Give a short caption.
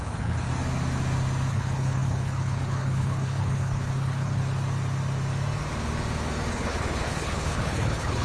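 Inboard engine of a Lyman wooden cabin boat, heard from inside the cabin, running under way with water and wind rushing past the hull.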